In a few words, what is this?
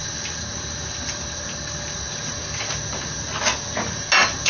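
kitchen utensils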